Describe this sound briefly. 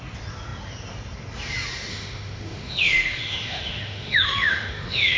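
Birds calling over and over: many short chirps that each sweep downward in pitch, some overlapping one another, over a faint steady outdoor background.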